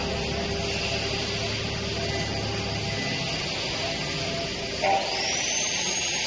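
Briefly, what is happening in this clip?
6090 CNC router spindle cutting a workpiece under a coolant spray, with a steady hissing run.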